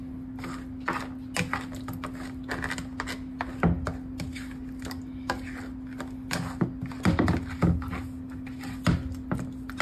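A spoon knocking and clicking against the skillet and the snow crab shells as the crab is stirred in curry sauce: irregular sharp knocks, sometimes in quick clusters, over a steady low hum.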